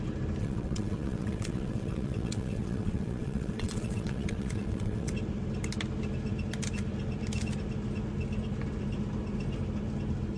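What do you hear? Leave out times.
Semi-truck engine and road noise as a steady drone inside the cab while driving, with scattered light clicks and rattles.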